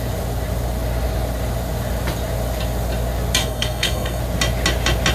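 Tongs clicking against the Ninja Foodi's air-fryer basket while turning scrapple fries: a run of about eight sharp clicks in the second half, over a steady low hum.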